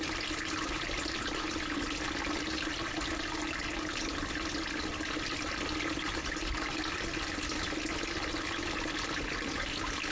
Latvia, Naujene, straeamlet to Daugava
October 2012